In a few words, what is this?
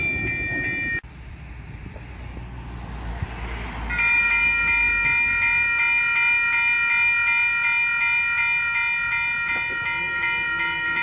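level crossing bells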